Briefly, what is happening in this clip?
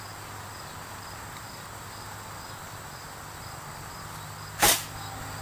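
Insects chirping steadily.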